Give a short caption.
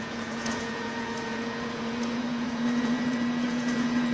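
On board a MAN 18.220 single-deck bus with Alexander ALX300 body on the move: the diesel engine and driveline hum steadily.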